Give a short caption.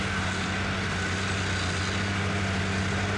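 Heavy diesel engines of earthmoving machines running steadily.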